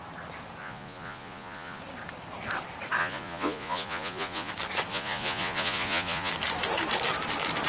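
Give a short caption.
A dog digging a hole in bare dirt with its front paws.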